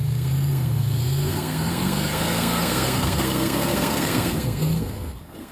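Rock buggy's engine revving under load as it climbs a steep rock ledge, the pitch rising and falling with the throttle. The sound cuts off abruptly near the end.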